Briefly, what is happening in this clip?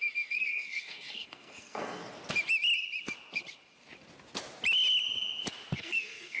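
Pea whistle blown in repeated short trilling blasts, with scattered sharp knocks and slaps in between.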